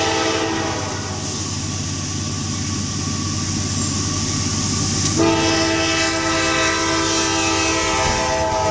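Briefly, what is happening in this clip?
Freight train of autorack cars rolling past, wheels clacking steadily over the rail joints.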